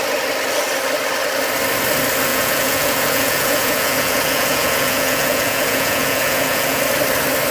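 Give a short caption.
Chrysler PT Cruiser engine idling with its accessory belt and pulleys turning, heard from under the engine.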